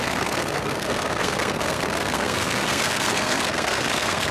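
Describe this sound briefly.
Onboard sound of a 125cc two-stroke TaG kart engine at racing speed, its pitch dropping into each corner and climbing again on the exits. A heavy rush of wind and intake noise runs under it.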